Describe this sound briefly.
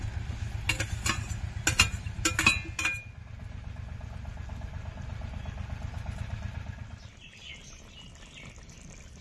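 A metal spoon clinks and scrapes against a cooking pan as fish pieces are added to a curry.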